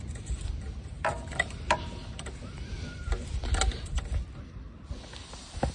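An Allen key turning the bolt that holds the dB killer inside a motorcycle exhaust muffler: scattered light metallic clicks and ticks over a low rumble.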